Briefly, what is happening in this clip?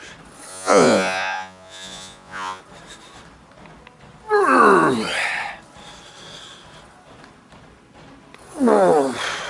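A man groaning with strain through a set of hack squats taken to failure.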